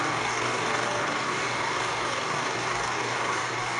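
Steady hiss with a low hum underneath, unchanging throughout, with no distinct events.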